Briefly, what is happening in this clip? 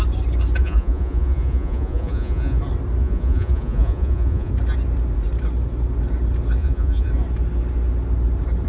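Steady low rumble inside a car's cabin, with faint voices from the broadcast playing on the dashboard TV unit.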